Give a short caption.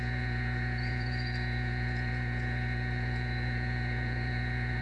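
Steady electrical hum on a nest camera's audio feed, with a faint, slightly wavering high-pitched whine over it.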